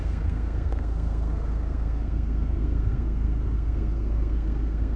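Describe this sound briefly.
Hyundai Terracan SUV's engine idling steadily.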